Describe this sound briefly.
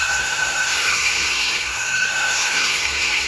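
Handheld rotary tool with a small cutting disc cutting into a coconut shell.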